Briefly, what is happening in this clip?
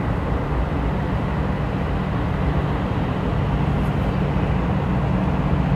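GE C40-8 diesel-electric freight locomotives working under power, the steady drone of their 16-cylinder diesels slowly growing louder.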